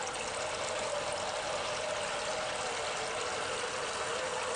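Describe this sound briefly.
Water pouring through a perforated glass bowl in many thin streams and splashing into a pot beneath.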